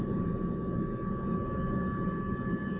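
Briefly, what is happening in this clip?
Shinko steam turbine running at about 1,000 RPM during its warm-up, a steady loud machine hum and whir with several held tones over it.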